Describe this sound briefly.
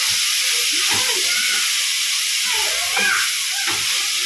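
Chopped onion leaves and coriander sizzling steadily in hot oil in a frying pan, stirred with a wooden spatula.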